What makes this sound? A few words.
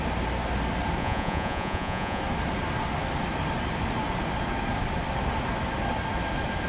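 train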